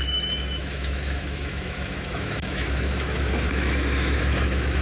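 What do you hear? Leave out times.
Night bush ambience.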